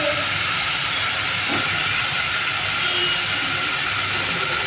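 Steady faint hiss with a low hum underneath: room noise, with no stirring or clatter.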